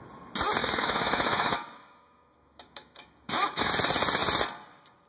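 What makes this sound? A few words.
impact wrench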